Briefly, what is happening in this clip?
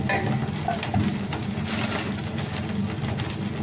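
Kitchen work while making rotis.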